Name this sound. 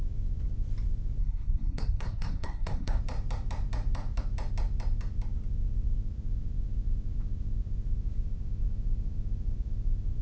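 chisel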